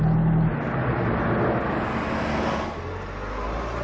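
Car engine and road noise heard from inside a moving car, steady and fairly loud, easing slightly about three seconds in.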